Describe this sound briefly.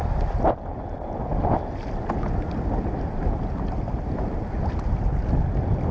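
Heavy wind noise on the microphone over choppy sea water around a kayak, with a few short sharp knocks or splashes.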